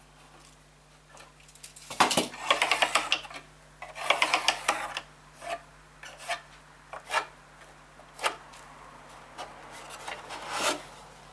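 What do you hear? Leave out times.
Hand scraping and rubbing on pine boards in a few short bursts.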